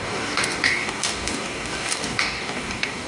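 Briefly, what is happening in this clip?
About ten faint, sharp clicks and ticks from a beam-style torque wrench and socket as a seized spark plug in a Ford 5.4 Triton cylinder head is worked back and forth.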